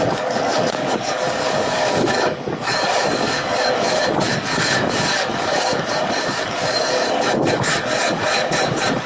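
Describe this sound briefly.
Turning chisel cutting a spinning wood blank on a wood lathe: a continuous rough scraping rasp as the tool shaves the wood, broken by many short ticks as the cut catches. Underneath runs the lathe's steady hum.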